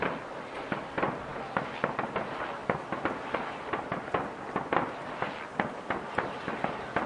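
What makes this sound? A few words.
fireworks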